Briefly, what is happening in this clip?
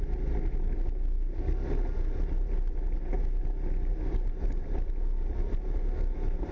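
Yamaha ATV engine running steadily at low trail speed over rocks and ruts, with occasional knocks from the bumps.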